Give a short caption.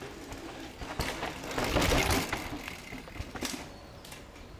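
A mountain bike passing close on a dirt forest trail.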